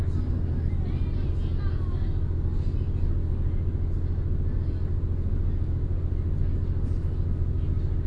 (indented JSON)
{
  "title": "內灣線, Hengshan Township, Hsinchu County - In the train compartment",
  "date": "2017-01-17 12:31:00",
  "description": "In the train compartment, tourist",
  "latitude": "24.71",
  "longitude": "121.18",
  "altitude": "254",
  "timezone": "Asia/Taipei"
}